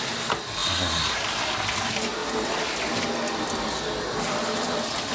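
Kitchen tap running steadily into a stainless-steel sink, the water splashing as the sink is rinsed down. There is a short knock about half a second in.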